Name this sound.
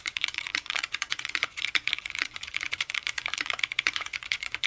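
mechanical keyboard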